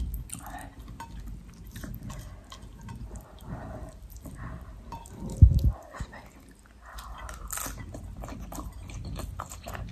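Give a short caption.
Close-up chewing and biting of chicken wing and rice scraps eaten with the fingers, a run of wet, crunchy mouth clicks.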